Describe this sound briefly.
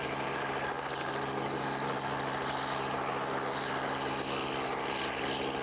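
Robinson R44 helicopter in a low hover close by, its rotors and piston engine running steadily.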